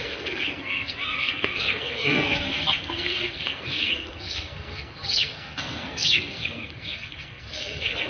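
Birds chirping and calling, many short calls overlapping throughout, with a few sharper, higher calls a little past the middle.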